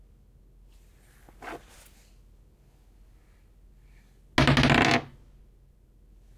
Rolling Single and Dual 20-Sided Dice
Rolling a single twenty-sided plastic die on a wooden desk, followed by two dice being shaken and rolled together on the same desk. Recorded with a Zoom h6.
20-sided, Dice, Polyhedral, d20, die, roll, rolling